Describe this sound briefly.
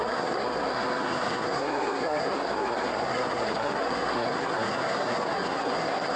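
Electric RC plane in flight, heard from on board.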